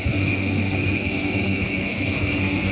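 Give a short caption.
JR Kyushu 821 series electric train drawing slowly into the station: a steady low hum with a high whine that grows louder as it comes closer.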